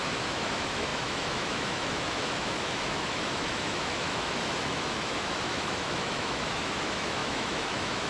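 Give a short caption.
Waterfall, a steady dense rush of falling water.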